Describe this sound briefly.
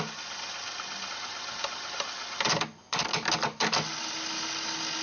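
Pioneer CT-S250 cassette deck mechanism running with its workings exposed: the motor, flywheel and rubber belts whir steadily.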